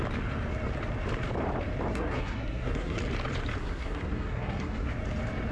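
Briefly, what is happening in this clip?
Wind buffeting the microphone of a handlebar camera on a bicycle riding a dirt forest trail at speed, a steady heavy rumble. Short knocks and clicks from the bike rattling over bumps in the trail are scattered through it.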